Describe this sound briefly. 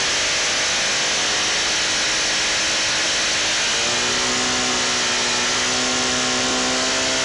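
Motorcycle engine running loud and close up while being revved.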